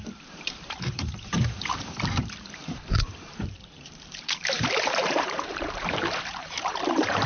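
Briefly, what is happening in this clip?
Kayak paddle dipping and splashing through river water.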